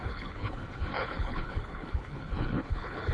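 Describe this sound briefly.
River water sloshing and splashing around a wader's legs and a landing net as he wades through deep current, in uneven strokes with small knocks and splashes.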